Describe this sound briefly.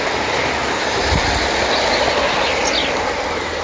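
Model train running on garden-railway track: a steady rumble of wheels on the rails, with a few short low knocks.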